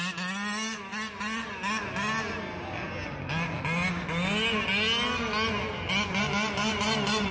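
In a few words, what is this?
RC car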